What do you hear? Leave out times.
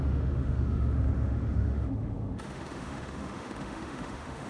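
Helicopter cabin noise in flight: rotor and turbine running steadily with a loud low hum.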